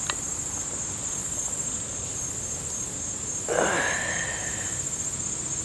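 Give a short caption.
A steady, high-pitched chorus of insects.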